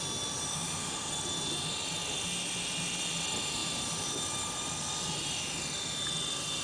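E-sky Honey Bee CP2 electric RC helicopter hovering: the steady high whine of its electric motor and gears with the chop of the spinning rotor. Near the end one whine slides down in pitch.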